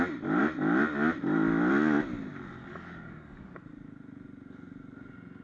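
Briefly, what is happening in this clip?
Dirt bike engine revving hard and dropping back again and again as the bike rides, its pitch swinging up and down, with quieter stretches of low steady running in between. There are a couple of sharp ticks along the way.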